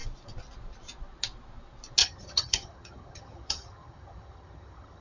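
Scattered light, sharp clicks of a tarot deck being handled, the cards' edges tapping and snapping at an uneven pace, thinning out near the end.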